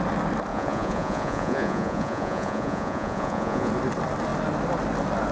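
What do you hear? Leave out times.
Vehicle driving on a gravel road, heard from inside.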